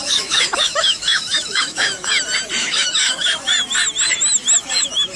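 Birds chirping: many short, high calls, several a second, each rising and falling in pitch, some overlapping.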